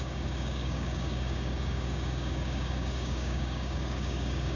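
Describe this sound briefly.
Engine of a truck-mounted borewell drilling rig running steadily.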